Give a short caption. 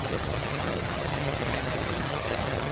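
Steady rush of water.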